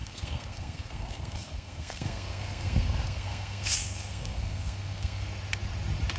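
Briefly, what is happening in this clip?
A plastic bottle of Coca-Cola twisted open.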